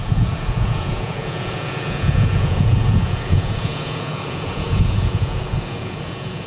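Jet engines of a Korean Air Airbus A380, Engine Alliance GP7200 turbofans, running as the aircraft rolls along the runway: a heavy, uneven low rumble over a steady jet hiss, easing slightly near the end.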